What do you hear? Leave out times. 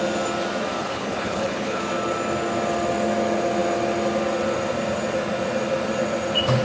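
Haas DM2 CNC vertical mill machining metal under flood coolant: a steady spindle-and-cutter whine with several fixed tones over the coolant spray.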